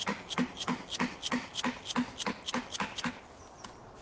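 Orange plastic mallet striking a wood chisel into fresh pine, nibbling out a round entrance hole: sharp knocks about three a second that stop about three seconds in.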